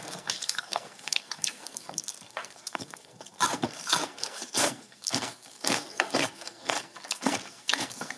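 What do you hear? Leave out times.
Close-miked chewing of roast chicken: wet mouth clicks, lip smacks and bites in quick irregular succession.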